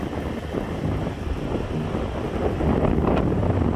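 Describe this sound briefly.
Wind buffeting the microphone while riding in a moving car, over steady road and engine noise.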